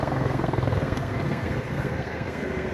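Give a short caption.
Low fluttering rumble of wind on the microphone while cycling.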